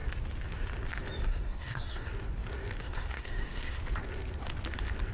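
Mountain bike tyres rolling slowly over loose gravel: scattered crunches and ticks of stones over a low rumble. A single short falling whistle about one and a half seconds in.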